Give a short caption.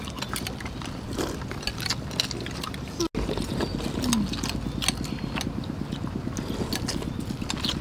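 Metal spoons clicking and scraping against ceramic bowls, with soft mouth sounds of people eating a soupy dessert.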